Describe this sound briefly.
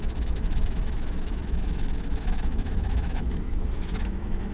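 Graphite pencil scratching across sketch paper in runs of shading and outline strokes, the hiss coming and going as the strokes start and stop, over a steady low rumble.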